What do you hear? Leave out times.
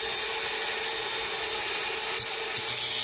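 Cordless angle grinder with a thin 1 mm cut-off disc running at a steady whine, grinding the tip of a twist drill bit that a cordless drill spins against it. The grinding hiss swells several times as the disc bears on the bit, with the drill's motor whirring in the same stretches.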